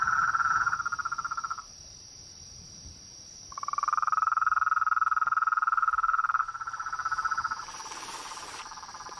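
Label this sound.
toad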